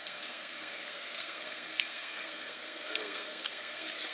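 Scattered light clicks and taps of a wooden skewer and spatula against a cast-iron skillet, with soft squishing of thick tteokbokki sauce, over a steady faint hiss.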